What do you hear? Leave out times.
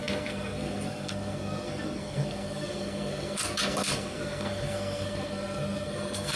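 Kitchenware handled on a counter.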